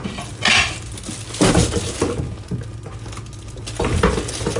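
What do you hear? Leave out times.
Metal oyster knife prying at small oysters, clicking and scraping against the hard shells in irregular sharp clicks and short rasps.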